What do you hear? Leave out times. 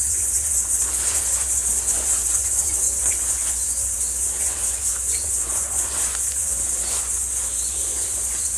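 Dense, steady high-pitched insect chorus with a fine rapid pulse, with faint short bird chirps and soft rustling now and then.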